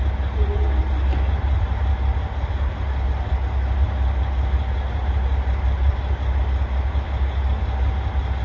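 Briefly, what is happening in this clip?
KiHa 40 diesel railcar's engine idling steadily, a deep, even low hum.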